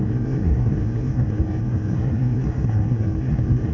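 Airliner cabin noise: the steady low rumble of the jet engines and rushing air, with a faint steady hum, on the approach to landing.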